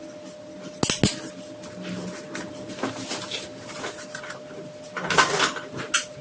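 Steel surgical forceps handled on the drape: a sharp metallic double click about a second in, with faint rustling of handling later.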